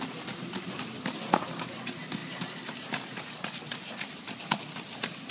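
Hoofbeats of a young filly being ridden on dirt-and-grass ground: a quick, steady run of light strikes, several a second, with one louder strike a little over a second in.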